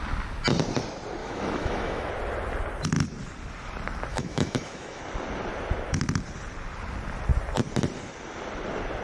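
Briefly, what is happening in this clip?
FireHawk 'The Next Big Thing' 20-shot, 500-gram firework cake firing shot after shot.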